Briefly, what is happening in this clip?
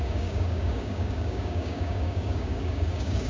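Steady low machine hum.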